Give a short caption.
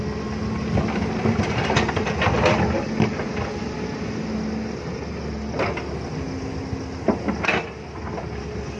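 JCB tracked excavator's diesel engine running under working load, its note shifting in pitch as the boom and bucket move. The bucket scrapes and knocks against earth and rocks several times.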